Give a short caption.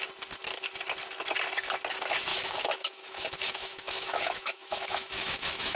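Cardboard figure box and plastic packaging being handled and unwrapped: two long spells of rustling and crinkling with small clicks, with a lull between them, over a steady faint hum.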